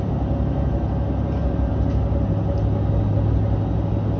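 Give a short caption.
Inside a Hisatsu Orange Railway diesel railcar on the move: steady engine and running noise with a held mid tone and faint clicks from the rails.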